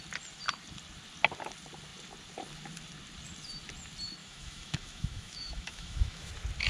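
Wood campfire crackling and popping under a frying pan of food sizzling in oil, with scattered sharp snaps, a few short high chirps that fall in pitch, and a low rumble in the second half.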